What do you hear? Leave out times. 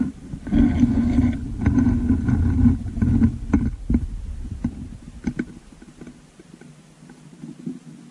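Handling noise of the camera being picked up and moved.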